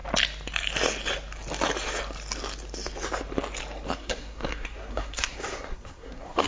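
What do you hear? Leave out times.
Close-miked eating of sauce-coated fried chicken: crunchy bites into the fried crust and wet chewing, irregular and continuous, over a steady low hum.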